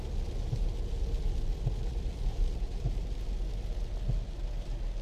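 Steady low rumble of engine and tyre noise inside the cabin of a moving car.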